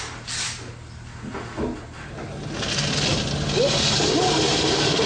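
A few short knocks, then, about two and a half seconds in, a loud steady hiss lasting about three seconds over the low steady hum of a small idling engine.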